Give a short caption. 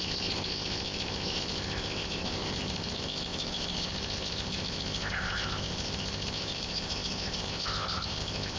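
Steady, fine crackling hiss of fluid being drawn through the arthroscopic shaver's suction during knee arthroscopy.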